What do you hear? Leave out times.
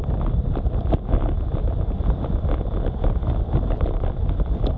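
Wind buffeting the microphone of an action camera mounted on a road bike riding at speed, mixed with tyres hissing on a wet road. Small ticks and knocks run through it.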